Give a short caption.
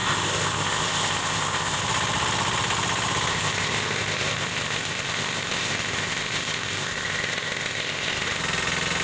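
Small engine of a portable water pump set running steadily.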